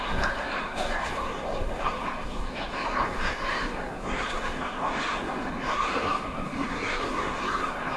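Indistinct voices of a crowd of visitors, children among them, talking and calling out over one another. A short sharp knock about half a second in.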